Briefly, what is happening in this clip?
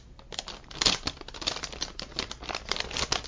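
Paper bags being crinkled and crumpled, a dense, continuous crackling with a few brief lulls.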